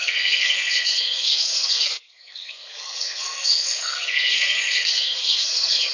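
Birds chirping and trilling over a steady hiss of outdoor noise. The same passage plays twice, broken by a short gap, and stops suddenly near the end.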